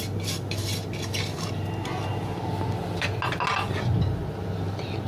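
Kitchen dishes clinking: light taps as chopped fenugreek leaves are tipped from a glass bowl into a ceramic mixing bowl, then a quick cluster of sharp clinks, the loudest sounds, about three and a half seconds in as a small steel oil pot is handled.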